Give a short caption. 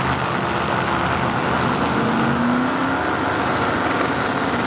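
Pro 275 drag race cars idling unevenly and blipping their throttles after a burnout and while staging.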